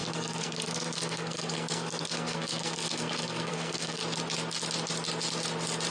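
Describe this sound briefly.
Scissors snipping through Reflectix foil bubble insulation, the foil and plastic bubbles crinkling and crackling in many small clicks, over a steady low hum.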